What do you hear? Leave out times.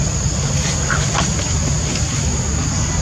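Steady high-pitched drone of insects.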